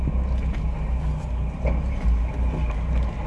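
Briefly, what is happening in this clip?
A 4x4 vehicle's engine runs steadily at low revs as it crawls along a rocky off-road trail.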